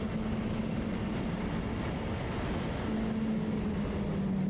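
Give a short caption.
Race car engine running hard at high, fairly steady revs.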